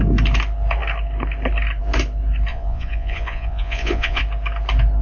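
Typing on a computer keyboard: quick, irregular key clicks in two runs with a pause in the middle, over a steady low hum.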